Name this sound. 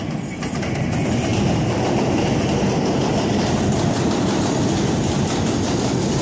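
subway train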